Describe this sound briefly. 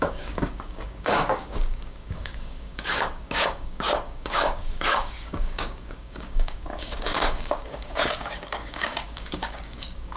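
Clear plastic shrink-wrap being torn and crinkled off a sealed trading card box, in an irregular run of crackles with a few sharper snaps.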